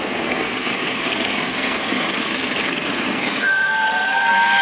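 A1 Pacific steam locomotive Tornado working hard up a steep bank, its exhaust a steady rush that grows louder as it approaches. About three and a half seconds in, its whistle sounds for about a second and a half.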